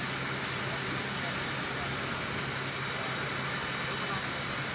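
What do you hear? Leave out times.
Idling fire truck engines giving a steady low hum, with voices in the background.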